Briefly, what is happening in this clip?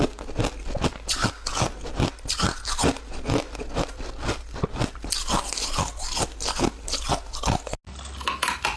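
A person biting and chewing hard ice close to the microphone.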